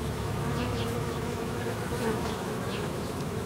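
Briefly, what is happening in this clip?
Honeybees buzzing at the hive entrance: a steady drone of many wingbeats, its pitch wavering slightly as bees fly in and out close by.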